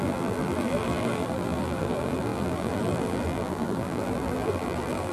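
Several motorised wooden fishing boats running their engines steadily through breaking waves, with a constant rush of surf.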